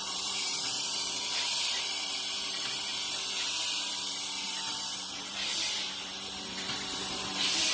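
Rotary stand-up pouch filling and sealing machine running: a steady mechanical hum under a continuous hiss, with two louder bursts of pneumatic air hiss about two seconds apart near the end.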